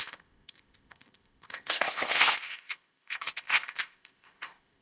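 Clear plastic wrapping crinkling as it is pulled off a small computer: scattered crackles, with a denser stretch of rustling about two seconds in and a few more crackles near the end.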